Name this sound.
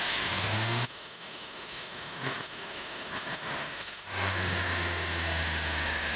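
orbital sander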